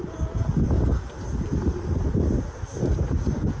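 Wind buffeting the microphone outdoors: a low, uneven rumble that swells and fades in gusts.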